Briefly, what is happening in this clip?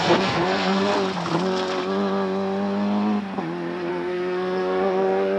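Rally cars passing at full throttle, their engines revving up and dropping back at each gear change.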